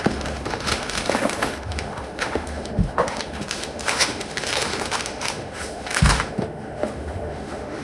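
Small items and packets being moved around inside a handbag: rustling and light clicks, with one heavier thump about five and a half seconds in.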